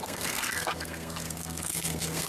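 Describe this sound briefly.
A flock of mallards quacking while they peck food off a concrete walkway.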